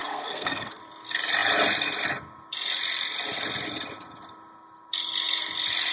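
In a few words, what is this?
wood lathe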